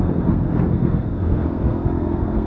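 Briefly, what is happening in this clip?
Kawasaki D-Tracker 150's single-cylinder four-stroke engine running while being ridden.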